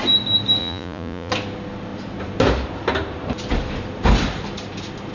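A combi oven's door is opened and a foil-covered metal tray is taken out, giving several sharp metal clanks and knocks. A short, broken high tone sounds near the start, over a steady background hum.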